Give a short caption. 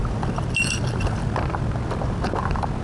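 Scuffs, scrapes and knocks of a person climbing over a concrete wall.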